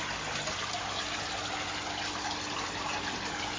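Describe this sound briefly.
Water running steadily from an inlet pipe and splashing into an aquaponics grow bed of clay pebbles, with a faint steady hum underneath.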